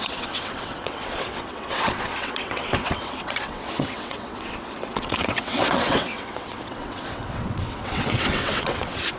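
Handling noise from an old accordion being held and turned by hand: irregular clicks and light knocks of its metal corners and case, with rustling between, the sharpest click about four seconds in.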